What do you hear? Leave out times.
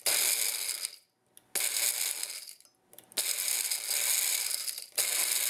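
Baby Bullet blender running in pulses as it grinds dehydrated carrot pieces into powder.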